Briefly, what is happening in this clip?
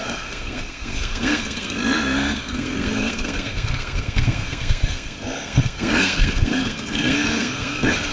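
KTM EXC enduro motorcycle engine revving up and down repeatedly under throttle.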